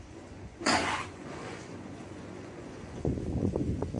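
A golf wedge strikes a ball off a range mat in a chip shot: one sharp click about a second in, with a brief ringing tail. Soft scuffing sounds follow near the end.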